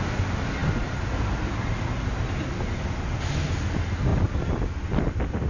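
Amtrak GE P42 diesel locomotive running past at low speed, followed by Superliner bilevel passenger cars rolling by with a steady low rumble. A brief hiss comes about halfway through, and a run of clicks and knocks from the wheels crossing track joints follows in the second half.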